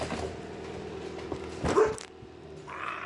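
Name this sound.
puppy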